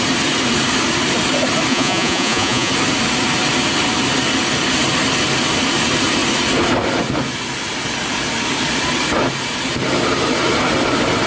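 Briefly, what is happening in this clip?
Small homemade turbojet engine run up to full power on a test stand.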